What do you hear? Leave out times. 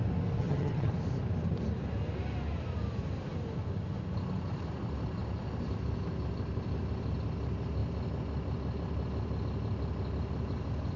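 Caterpillar C13 ACERT diesel engine of a NABI 416.15 transit bus, heard from the rear seat inside the bus.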